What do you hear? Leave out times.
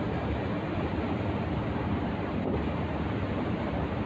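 Steady background noise of a large factory hall.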